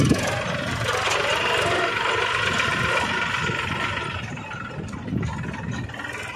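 Homemade mini tractor's small motor running steadily, loudest as it begins and slowly getting quieter.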